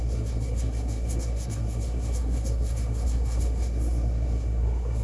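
Hands rolling soft pretzel dough into a rope between the palms, a faint soft rubbing, over a steady low hum.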